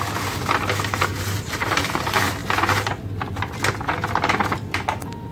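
Dry cookie mix poured and shaken from its paper pouch into a stainless steel bowl: the pouch crinkles and rustles in quick, irregular crackles and taps.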